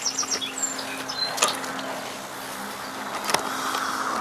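Outdoor lakeside ambience: a steady low hum, with a quick run of bird chirps at the start and two sharp clicks, and a hiss that swells slightly near the end.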